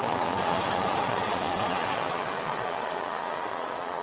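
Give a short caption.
Great Western Railway Class 800-series IET train passing through and running away.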